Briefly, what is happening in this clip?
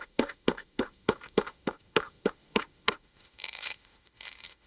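Wooden meat mallet pounding slices of beef tenderloin flat on a wooden cutting board.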